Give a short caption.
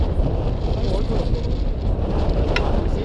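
Steady, loud wind buffeting on the camera microphone from the airflow of a paraglider in flight, a heavy low rumble with no breaks, with faint muffled voice fragments under it.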